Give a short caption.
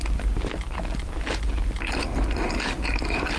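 Close-miked chewing of a soft corn bread filled with sweet corn and cream, a dense stream of small wet clicks, smacks and light crunches.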